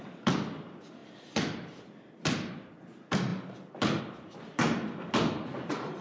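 Basketball dribbled on a wooden plank floor, each bounce a sharp thud that echoes through the large hollow barn loft. About one bounce a second at first, quickening in the second half.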